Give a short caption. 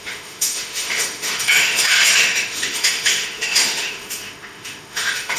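Metal dishes and utensils in and around a kitchen sink clinking and clattering as a man reaches under the sink.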